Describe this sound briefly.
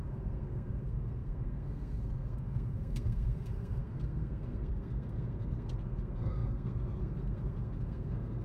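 Car driving along wet pavement, heard from inside the cabin: a steady low rumble of tyre and engine noise.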